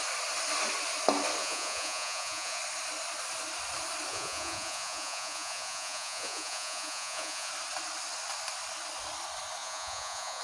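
Balado chili sauce sizzling steadily in a wok around boiled eggs as it cooks down so the spice soaks in. A single spatula knock against the wok comes about a second in.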